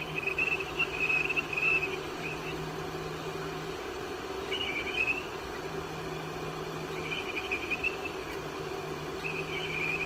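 Mobile phone ringing: a high, warbling ringtone in repeated short phrases, with a low buzz coming and going alongside it.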